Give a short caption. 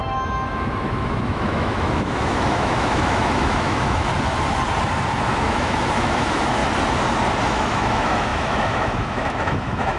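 Toei Asakusa Line 5500 series electric train passing through the station at high speed.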